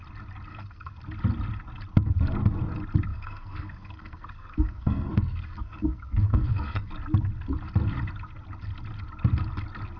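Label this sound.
kayak paddle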